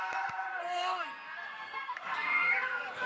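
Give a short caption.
A crowd shouting and cheering, many voices overlapping.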